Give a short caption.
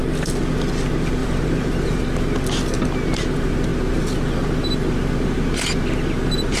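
Vehicle engine idling steadily with a low hum.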